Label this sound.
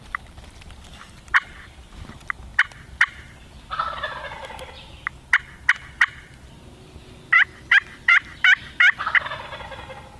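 turkey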